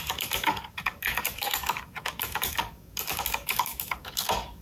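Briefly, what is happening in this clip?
Fast clicking keystrokes on a typewriter-style keyboard with round keycaps.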